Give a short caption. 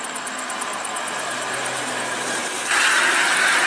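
Toll-road traffic with a coach bus driving past.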